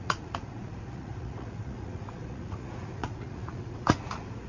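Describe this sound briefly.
Scattered sharp clicks and taps of plastic and metal as a fire alarm pull station is handled and a screwdriver works at its wiring terminals.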